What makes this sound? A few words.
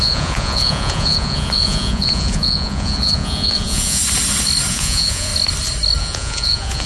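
cricket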